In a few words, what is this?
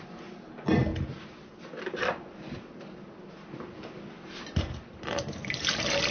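water tap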